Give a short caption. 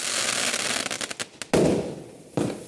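Aerial fireworks (sky shots) bursting overhead.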